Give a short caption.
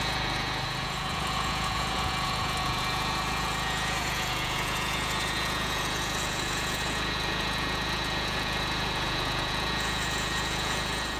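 Walk-behind lawn mower's gasoline engine running steadily, loud and close up.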